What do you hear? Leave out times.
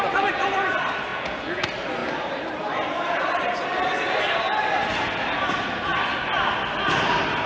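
Players' voices talking across a large gym hall, with a few rubber dodgeballs bouncing and thudding on the hard sports floor.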